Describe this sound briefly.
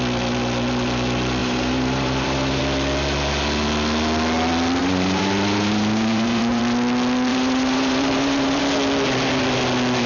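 A vehicle's engine running under way, its pitch climbing as it accelerates and sinking as it eases off, with a couple of abrupt pitch changes at gear shifts, over steady road and wind noise.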